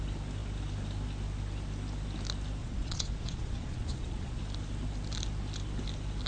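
European hedgehog crunching dry food from a tray: irregular, sharp crunches, mostly from a couple of seconds in, over a steady low hum.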